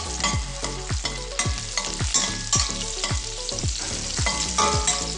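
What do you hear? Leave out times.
Chopped garlic sizzling in hot oil in a stainless steel pan, with a metal spoon scraping and clicking against the pan as it is stirred.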